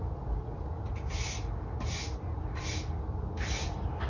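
Long-handled grass shears snipping a small lawn: faint, short hissing cuts, about one every 0.7 s, with a pause around the first second, over a low wind rumble on the microphone.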